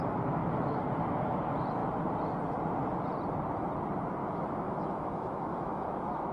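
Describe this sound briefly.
Jet noise from a climbing Airbus A340-600's four Rolls-Royce Trent 556 turbofans: a steady low rush that slowly fades as the aircraft moves away.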